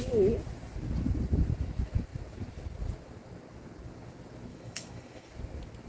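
Two sharp snips of hand pruning shears cutting stems on a garden vine: one just after the start and one about five seconds in, over a low rumble.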